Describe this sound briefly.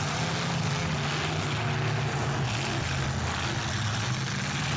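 Several stock full-size demolition derby cars' engines running hard and revving, their notes rising and falling over one another, with the steady rush of tyres spinning in the dirt.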